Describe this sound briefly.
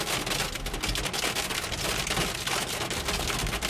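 Heavy rain and hail hitting a car's roof and windscreen, heard from inside the cabin: a loud, unbroken clatter of many small hard hits over a rain hiss.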